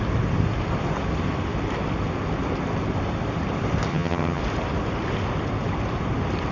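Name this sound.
ship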